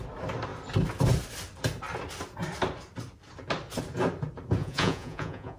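Irregular knocks, clicks and clatter of objects being handled on a desk, with a sharper knock about half a second in and another about four and a half seconds in.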